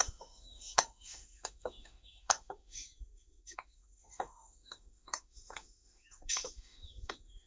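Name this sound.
pop-it toy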